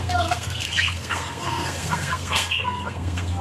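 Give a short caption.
Chickens clucking, many short calls overlapping one another, over a steady low hum.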